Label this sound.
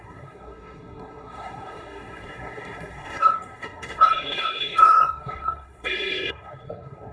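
vehicle horn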